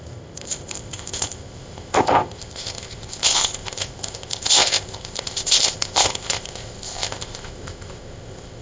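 A foil Pokémon booster pack being cut open with scissors, then crinkling and tearing as the wrapper is pulled apart by hand to get the cards out. The rustling comes in short bursts from about two seconds in and is loudest in the middle.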